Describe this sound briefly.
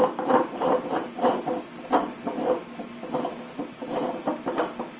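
Large 3D-printed plastic screw being turned by hand out of its printed nut, the threads rubbing and scraping in a quick, irregular string of short rasps.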